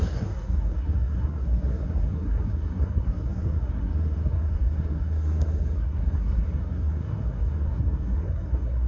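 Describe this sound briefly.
Steady low rumble of the KM Lawit passenger ship's engines droning through the ship on board.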